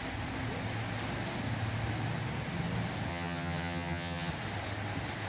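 Steady low mechanical rumble with a droning hum.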